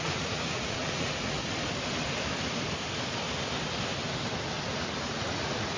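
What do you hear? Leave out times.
Waterfall: a loud, steady rush of water falling over rock into a plunge pool.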